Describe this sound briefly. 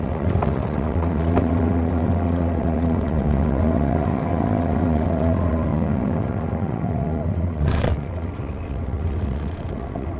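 Caterpillar C13 ACERT diesel engine of a 2006 MCI D4500CL coach, heard from on board while the bus is under way: a steady low drone.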